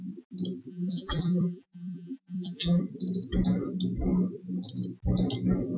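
Computer mouse clicking in quick, irregular runs of short clicks while edges are picked one after another.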